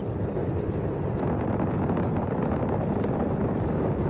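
Saturn V rocket's five first-stage F-1 engines climbing out after liftoff, heard as a steady, even rumble with no breaks.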